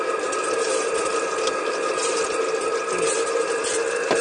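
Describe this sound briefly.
Live-steam model boiler and engine under low steam pressure: a steady hiss of steam with thin, wavering whistle tones held underneath, as the steam whistle tries to sound but doesn't fully blow, needing freeing up. A few light clicks come through.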